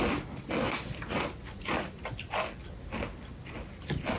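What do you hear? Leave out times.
Close-up crunchy chewing of Takis rolled corn tortilla chips.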